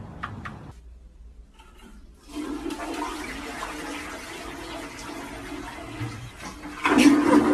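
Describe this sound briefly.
A toilet flushing.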